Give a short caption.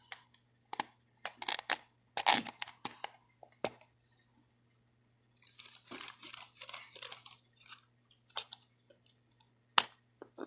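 Scattered small clicks, scrapes and rustles of hands working a plastic Bachmann model hopper car, trying to prise its coal load out.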